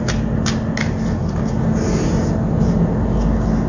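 A deck of tarot cards being shuffled and handled by hand: a few light flicks of cards in the first second or so, then a soft rustle of cards.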